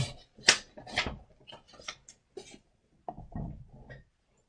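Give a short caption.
A faint, irregular run of clicks, taps and rustles, like small objects being handled.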